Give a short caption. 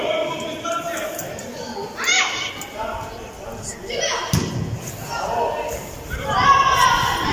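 Shouting voices echoing around a large indoor sports hall during a youth football match, with several dull thuds of the ball being kicked.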